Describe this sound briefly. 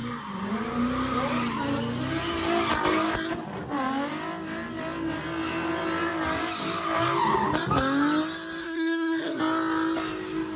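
Car engine revving hard at a street sideshow stunt, its pitch climbing and holding high several times, with tires squealing and skidding as the car spins.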